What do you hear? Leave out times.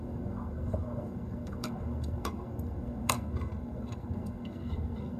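Metal chopsticks and a fork clicking and scraping against a ceramic plate while eating noodles, in scattered sharp clinks.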